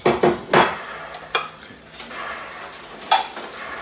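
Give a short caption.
Cutlery and metal kitchen utensils clattering.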